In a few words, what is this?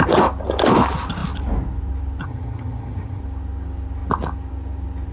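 microphone noise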